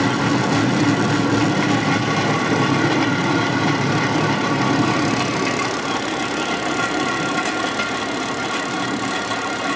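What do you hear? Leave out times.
Small petrol engine of a motorized rail cart running steadily as its steel wheels roll along the rails.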